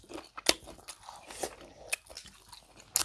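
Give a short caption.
Close-miked eating: chewing and crunching on barbecue buffalo chicken wings and seafood boil.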